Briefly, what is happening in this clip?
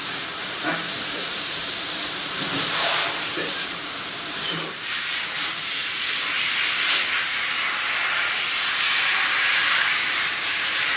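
Handheld shower head spraying water onto a Shetland Sheepdog's coat as a steady hiss.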